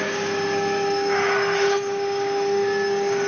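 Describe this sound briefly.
Multi-spindle CNC router running, its spindles holding a steady high whine while the bits cut into a wooden speaker board with a rasping chip noise.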